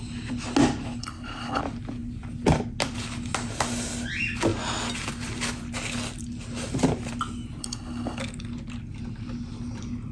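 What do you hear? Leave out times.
Dishes and plastic food containers being handled on a table: scattered clicks, knocks and clatter.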